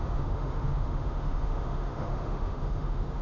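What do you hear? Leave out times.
Steady low rumble of a car driving on a wet road, heard from inside the cabin through a dashcam, with rain in the background.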